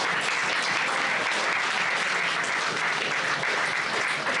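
A roomful of people applauding, steady and dense.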